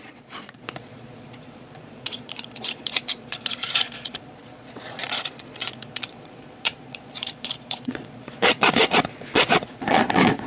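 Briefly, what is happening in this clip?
Small hacksaw cutting into a black plastic Trackmaster toy-train chassis with quick back-and-forth rasping strokes.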